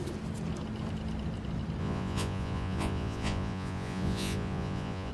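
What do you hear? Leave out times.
Small hand-work sounds: a scattering of light, sharp clicks and taps over a low steady hum.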